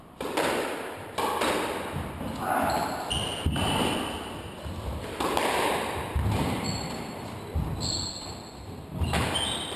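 Squash rally: the ball cracking off rackets and the walls of the court about once a second, each hit echoing, with short high squeaks of shoes on the wooden floor.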